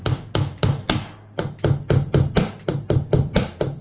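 Claw hammer tapping a nail pushed into a drilled hole in a refrigerator cabinet's top, widening the hole. Quick, even strikes, about three a second at first, then after a short pause about one and a half seconds in, faster at about five a second.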